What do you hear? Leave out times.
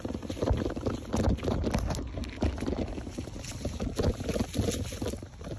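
BMX bike rolling over bumpy grass and ground: a low rumble of the tyres with irregular knocks and rattles. Fingers rubbing and knocking on the phone's microphone add to it.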